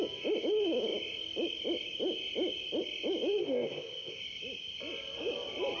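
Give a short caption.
Ambient passage of an atmospheric black metal recording. Many short wavering calls rise and fall in pitch over steady held high tones.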